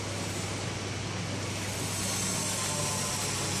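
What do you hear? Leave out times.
Factory machinery running: a steady mechanical noise over a low hum.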